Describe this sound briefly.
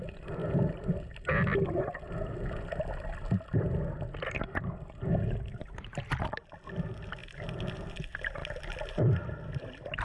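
Muffled water noise picked up by a camera in the sea, half submerged and underwater: sloshing and gurgling with irregular low thumps and many sharp clicks and knocks, over a faint steady hum.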